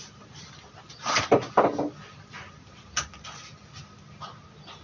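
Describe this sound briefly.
Scattered light clicks and knocks from hands handling the opened LED TV's backlight panel and LED lenses.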